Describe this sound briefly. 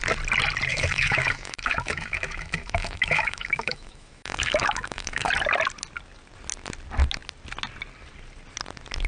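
Lake water sloshing and gurgling over a half-submerged camera.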